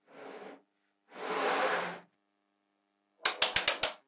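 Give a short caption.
Small magnetic balls clicking and snapping against each other as strands and slabs of them are handled and pressed into place.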